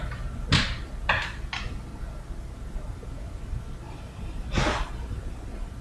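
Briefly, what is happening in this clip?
Computer mouse clicked and dragged on a desk while drawing on screen: about twenty short, irregular clicks and scrapes, in loose clusters with pauses between them.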